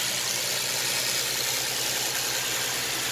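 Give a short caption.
Nissan GT-R's 3.8-litre twin-turbo V6 idling cold, just after starting, with a flex-fuel ethanol kit fitted.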